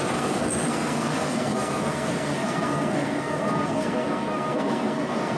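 Steady rumble of heavy vehicle engines running, with a car driving up on the dirt road. Faint short high beeps come now and then.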